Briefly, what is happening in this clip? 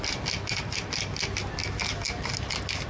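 Hand-twisted pepper mill grinding peppercorns.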